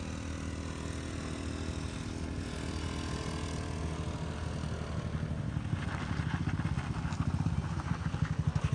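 Engines of a motorbike and a small car running at close range at low speed. Partway through, the engine sound turns into a strong, fast pulsing rumble that grows louder as the car climbs the rough slope close by.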